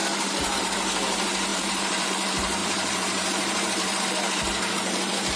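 A small engine running steadily, with a constant low hum and a few low thumps.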